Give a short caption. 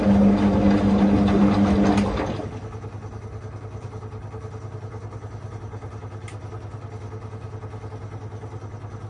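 Whirlpool Aqualine AWM1860 front-loading washing machine in its main wash.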